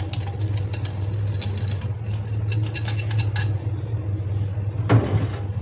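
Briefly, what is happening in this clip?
Metal wire whisk clinking and rattling against the side of a bowl while stirring dry flour, in two quick runs of ringing clicks.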